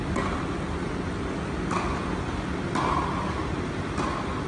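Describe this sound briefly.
Tennis balls struck by rackets during a rally.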